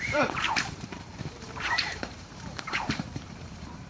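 A handler's whip cracking several times behind a moving herd of Arabian horses, the loudest crack about two seconds in, with a short call about half a second in.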